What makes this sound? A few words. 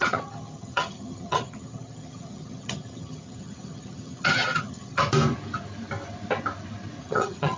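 cookware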